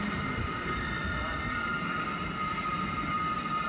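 NS DD-AR double-deck train moving along a station platform: a low running rumble of wheels on rail with a steady high whine over it.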